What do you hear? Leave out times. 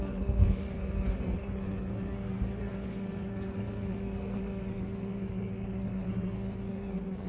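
Honeybees buzzing at the entrance of a small polystyrene mating nuc, a steady low hum.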